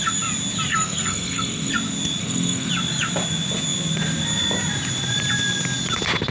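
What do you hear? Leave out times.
Birds chirping in short, rapid calls, with clucking fowl among them, over a steady high-pitched whine.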